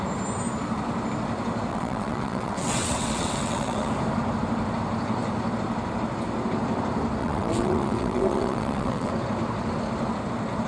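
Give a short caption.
Heavy trucks' diesel engines running steadily as a slow convoy rolls past, with two short, loud air-brake hisses.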